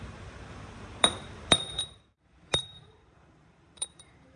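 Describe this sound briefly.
Hammer striking a steel marking punch held on machined steel truck kingpins: about ten sharp metallic taps at uneven intervals, each with a brief high ring, stamping marks into the pins.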